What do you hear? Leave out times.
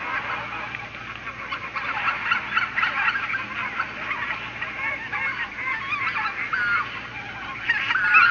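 A large flock of wild geese calling continuously, many honks and yelps overlapping with no pause.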